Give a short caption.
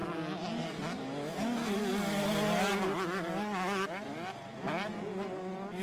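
Several 125cc two-stroke motocross bikes revving hard, their high engine notes rising and falling over and over as riders open and shut the throttle through the jumps, with the sounds overlapping.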